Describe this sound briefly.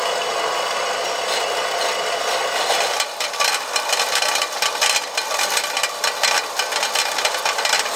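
Scroll saw cutting through solid brass.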